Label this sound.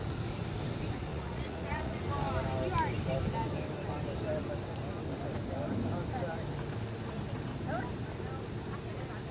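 voices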